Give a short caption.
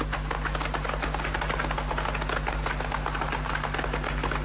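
A dense, irregular patter of many steps from a marching procession on hard ground, over a low steady hum.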